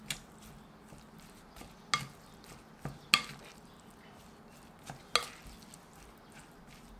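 Wooden spoon stirring rice and chopped kimchi in a glass mixing bowl. The spoon knocks sharply against the bowl a handful of times, loudest about three seconds in.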